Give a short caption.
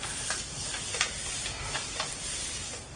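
Hands rubbing a sheet of copy paper back and forth over a paint-covered gel printing plate: a soft papery swishing hiss with a few light rustles.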